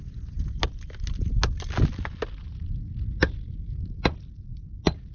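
A hand axe striking wood in repeated chopping blows, about seven sharp knocks roughly a second apart, over a steady low rumble.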